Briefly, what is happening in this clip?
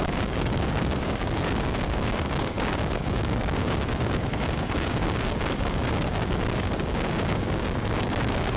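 Heavy wind buffeting on the microphone of a Honda CB400 motorcycle at steady highway cruising speed, mixed with the bike's engine running evenly. The noise is loud and unbroken.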